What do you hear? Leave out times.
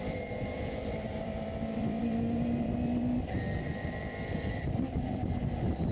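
Racing pickup truck's V8 engine at full race pace, heard from inside the cab: its pitch climbs in long pulls and drops sharply a few times between them.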